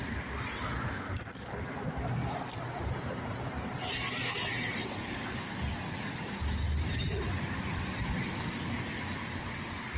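Handling noises from food and a foam takeout box over a steady low background rumble: a few small clicks, a brief rustle or crunch about halfway, and a dull thump about six and a half seconds in, the loudest sound.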